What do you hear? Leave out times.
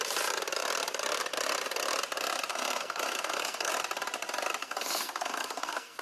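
Plastic toy push lawnmower rattling and clattering as it is pushed fast over grass.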